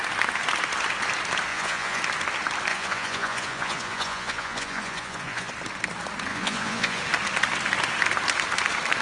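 Audience applauding, many hands clapping steadily and evenly throughout.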